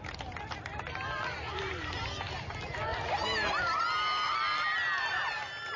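Crowd of spectators shouting and cheering, with scattered claps at first; about halfway through it swells into many loud overlapping shouts, easing off near the end.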